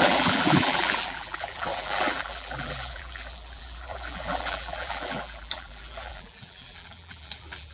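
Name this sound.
splashing water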